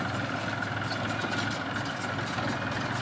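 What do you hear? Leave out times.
New Holland diesel tractor running steadily while driving a round baler at work, with the clatter of the baler's roller chains and sprockets over the engine hum.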